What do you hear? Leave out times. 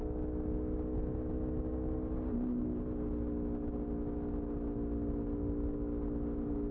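2016 Aprilia RSV4 RF's V4 engine running through a de-catted SC Project CRT exhaust at highway speed.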